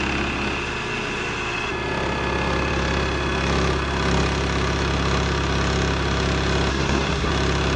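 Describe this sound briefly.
Milling machine spindle running steadily while an end mill cuts a radius scallop into a metal part held on a rotary table. The steady machine hum shifts a few times.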